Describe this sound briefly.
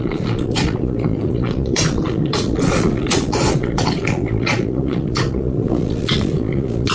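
A person slurping up a mouthful of noodles and chewing, close to the microphone: irregular short, wet mouth smacks and slurps, faint overall, over a steady low room hum.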